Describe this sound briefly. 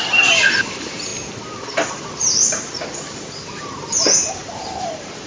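Birds calling.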